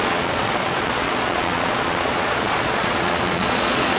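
Steady rushing noise of electric fans running. Near the end a cordless drill starts up with a rising high whine, drilling into the kayak's plastic hull.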